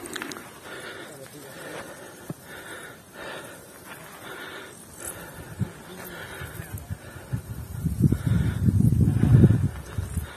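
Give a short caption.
Footsteps and trekking-pole tips tapping and clicking irregularly on a dirt mountain trail, with indistinct voices murmuring at times.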